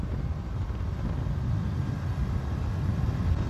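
Steady low rumble of a motorcycle riding along a road, with engine and road noise heard from the rider's position.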